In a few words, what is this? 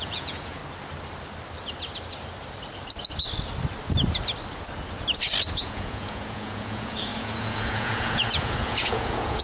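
songbird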